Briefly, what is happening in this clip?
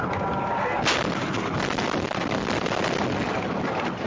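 Police car crash: a siren wails.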